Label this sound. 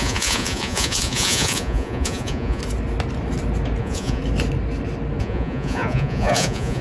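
plastic sleeve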